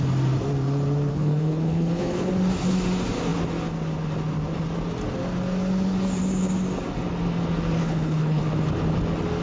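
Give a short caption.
1993 Toyota MR2's 2.0-litre turbocharged 3S-GTE four-cylinder heard from inside the cabin, held at steady revs under a winding descent.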